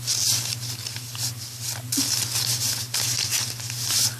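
Handmade paper cards being shuffled and handled, a run of dry rustling and scraping strokes over a steady low hum.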